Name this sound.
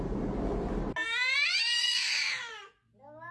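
cat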